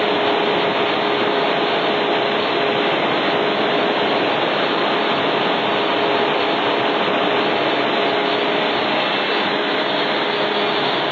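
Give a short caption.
PE film bag pelletizing machine running, a steady, even mechanical noise with a few faint steady hum tones beneath it.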